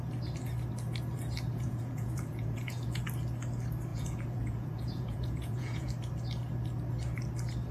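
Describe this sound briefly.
A cat eating wet food from a ceramic bowl: many small, irregular wet licking and chewing clicks over a steady low hum.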